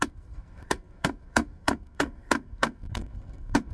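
A hammer driving a trim nail through aluminum fascia: about ten quick, even strikes, roughly three a second, stopping just before the end.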